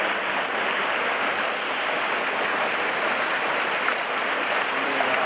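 Mountain stream water pouring steadily over rocks in a small cascade into a pool.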